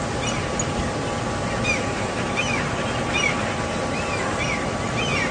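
A small bird chirping repeatedly in short, arched notes, over a steady outdoor background hiss.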